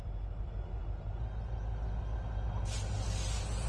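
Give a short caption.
WDP-4D diesel locomotive approaching with its train, a deep engine rumble growing steadily louder.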